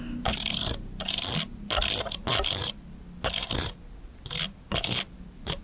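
Metal ear pick scraping and scratching against a close microphone in short, irregular strokes, the ear-cleaning sound of ear-pick ASMR.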